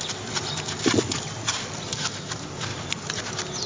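A young Lipizzaner filly walking under saddle in a sand arena: soft hoof falls with scattered light clicks over a steady low rumble.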